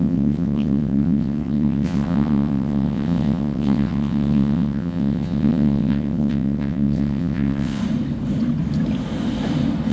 沙港遊樂碼頭, Huxi Township - In the dock
In the dock, Waves and tides, Construction noise
Zoom H2n MS+XY
Penghu County, Taiwan, 22 October 2014